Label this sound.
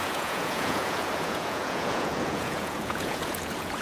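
water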